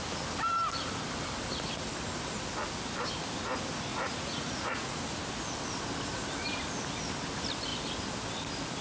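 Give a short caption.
Waterfowl on open water calling now and then over a steady faint background hiss.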